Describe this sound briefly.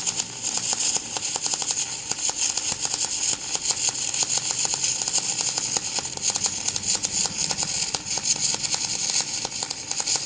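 MIG welding arc from an NBC-288 welder running aluminium wire, laying a continuous bead on aluminium plate: a steady, dense crackle and hiss throughout.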